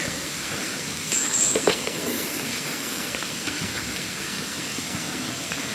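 Footsteps on a paved woodland path amid quiet outdoor ambience, with a short high chirp and a couple of clicks about one and a half seconds in.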